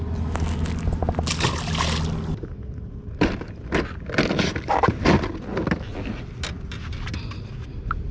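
A boat motor hums steadily and cuts off about two and a half seconds in. After it, scattered clicks and knocks from gear being handled in the boat.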